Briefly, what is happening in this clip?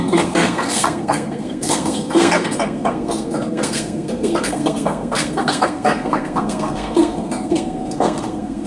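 Scattered light clinks and knocks of kitchen utensils and dishes being handled, coming at irregular moments.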